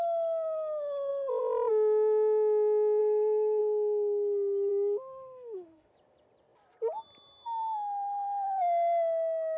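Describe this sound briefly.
A gray wolf howling.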